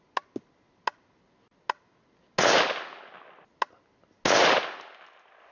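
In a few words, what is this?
rifle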